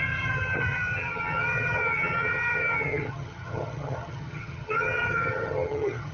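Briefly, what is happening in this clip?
Domestic cats meowing: a few faint short meows.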